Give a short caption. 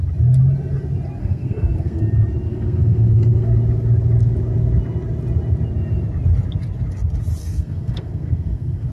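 Car engine and road rumble heard from inside the moving car's cabin.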